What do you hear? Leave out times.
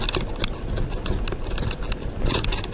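Bicycle rolling over a rough concrete path.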